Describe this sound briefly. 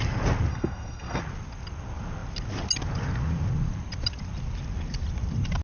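Metal tools and steel hub parts clinking and knocking as a truck's front wheel hub is taken apart.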